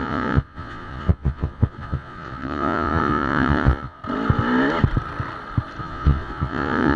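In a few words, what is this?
dirt bike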